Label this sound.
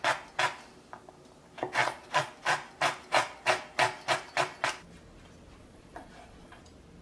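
kitchen knife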